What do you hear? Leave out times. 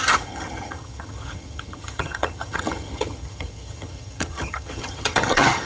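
Stranded electrical wire being pulled through the cabin, scraping and rustling against plastic trim and the door sill with irregular clicks and knocks.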